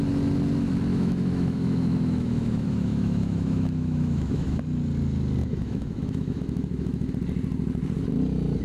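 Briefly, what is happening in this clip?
Motorcycle engine heard from on the bike.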